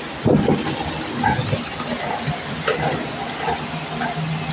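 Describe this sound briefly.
Handling noise.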